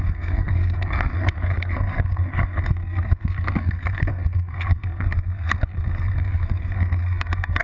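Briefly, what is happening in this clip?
Mountain bike riding over a rough dirt trail, heard from a camera clamped to the seat post: a steady low rumble with constant rattling and frequent knocks as the rear wheel runs over bumps.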